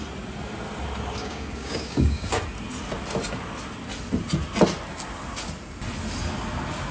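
A sheet of plasterboard being pushed up into place on a ceiling: a few knocks and scrapes as it bumps against the timber framing, the loudest about two and a half seconds and five seconds in, over a steady low hum.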